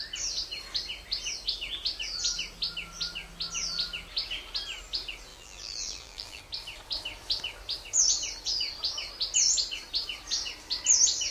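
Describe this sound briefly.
Birds chirping rapidly and without pause, many short high chirps overlapping, with a few lower drawn-out calls from fowl.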